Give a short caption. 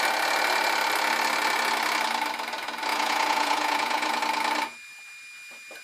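Hydraulic press pump running with a steady, rapid mechanical buzz and whine while the ram crushes a carbon-fibre tube, growing slowly louder.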